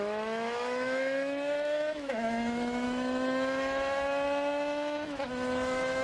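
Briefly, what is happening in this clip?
A vehicle engine accelerating hard through the gears.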